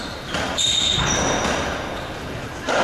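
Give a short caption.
Racketball rally on a squash court.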